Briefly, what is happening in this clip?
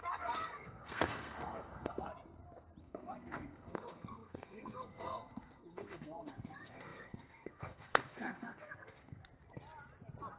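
Cricket bat striking a cricket ball.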